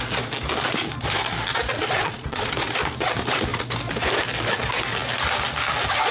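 Yellow 260 latex twisting balloon being twisted and squeezed by hand into the small hind-leg bubbles, latex rubbing on latex in irregular rubbing squeaks.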